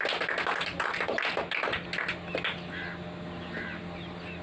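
A group of children clapping their hands in quick, uneven claps, which stop about two and a half seconds in.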